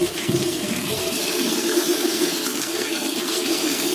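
Water from a bathroom sink tap running steadily into the basin, an even rushing with a steady low hum through it.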